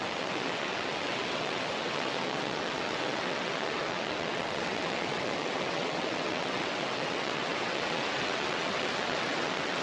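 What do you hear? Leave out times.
Breaking surf: a steady, even wash of waves on the shore with no distinct events.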